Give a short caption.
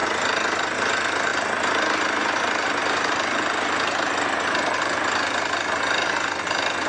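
A truck-mounted borewell drilling rig running steadily as it drills, with the hammering knock of the drill working in the bore and the rush of compressed air blowing rock dust out of the hole.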